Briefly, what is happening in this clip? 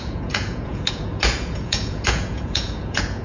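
Manual tufting gun clicking with each squeeze of the handle as it drives yarn through the backing cloth.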